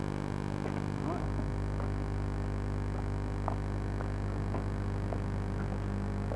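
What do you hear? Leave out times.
Steady electrical mains hum in several tones.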